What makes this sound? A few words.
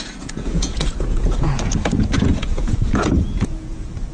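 fish splashing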